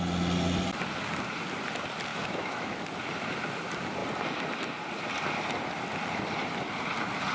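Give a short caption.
Kubota rice combine harvester running as it works the field, with wind on the microphone.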